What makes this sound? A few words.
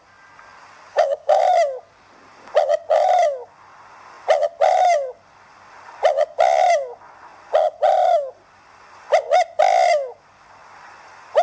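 dove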